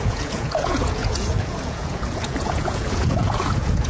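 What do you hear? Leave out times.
Harbour ambience.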